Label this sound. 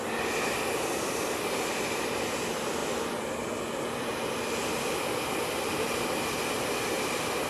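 hair dryer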